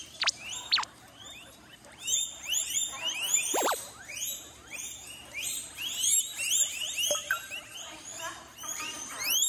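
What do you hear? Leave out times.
A group of guinea pigs squeaking (wheeking).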